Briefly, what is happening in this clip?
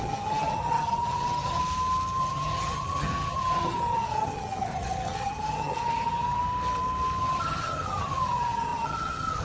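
An emergency vehicle siren wailing.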